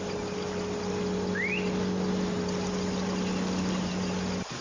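A steady motor hum with water noise as a toy dump truck drives through shallow water; the hum cuts off sharply near the end.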